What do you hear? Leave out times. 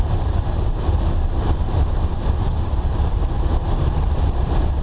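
Cessna 172SP's four-cylinder Lycoming engine and propeller running steadily, heard from inside the cabin.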